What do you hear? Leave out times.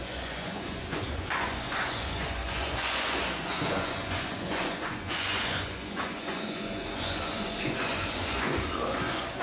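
Scattered knocks and thuds.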